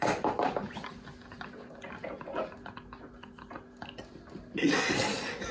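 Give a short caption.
Stifled, mostly silent laughter from two young men: quiet breathy gasps and snorts.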